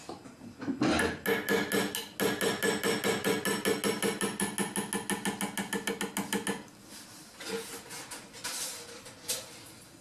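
A small hammer rapidly tapping a pin punch against the steel slide of a CZ75 SP01 Shadow pistol, driving out the 1.75 mm front-sight pin. The taps ring, come about eight a second for nearly six seconds, then stop, followed by a few scattered quieter knocks.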